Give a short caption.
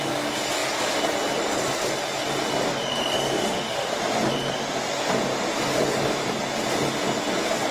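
Electric hand mixer starting up and running steadily, its beaters creaming chunks of butter with granulated sugar in a stainless steel bowl.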